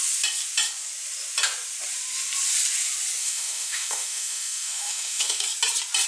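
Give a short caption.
Beaten eggs sizzling in hot coconut oil in a frying pan of wilted amaranth (caruru) greens.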